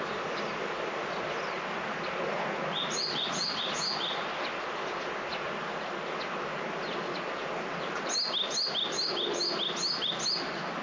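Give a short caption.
A small songbird singing a short, high, falling three-note phrase in quick repeats.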